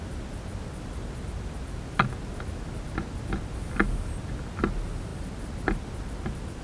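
A tit landing on and moving about a wooden bird feeder: about nine sharp, irregular taps and knocks of its claws and beak on the wood, starting about two seconds in.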